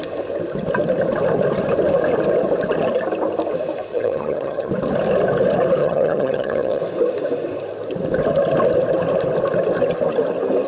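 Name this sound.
diver breathing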